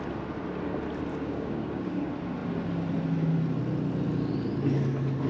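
A motorboat engine running as a steady hum that grows louder through the first half and eases slightly lower in pitch, over a steady wash of wind and water.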